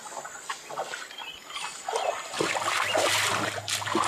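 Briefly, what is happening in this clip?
Elephants wading through a shallow river, the water splashing and sloshing around their legs.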